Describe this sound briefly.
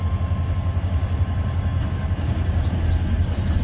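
Diesel engine of a Class 35 GM-EMD shunting locomotive running with a steady low rumble as it moves slowly away.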